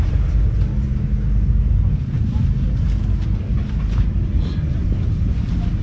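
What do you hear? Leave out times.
Massey Ferguson 135's 2.5-litre three-cylinder diesel engine running steadily, with voices talking over it.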